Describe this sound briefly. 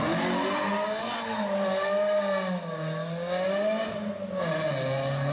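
Rally car engine revving hard and easing off again and again as the car works through a tight cone-marked turn on tarmac, with tyre squeal and skidding.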